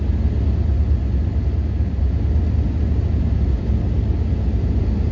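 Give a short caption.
Stinson light aircraft's piston engine and propeller heard inside the cockpit.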